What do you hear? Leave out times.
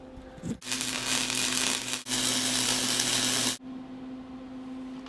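Metalworking on steel stair parts: light taps and handling clicks over a steady low hum.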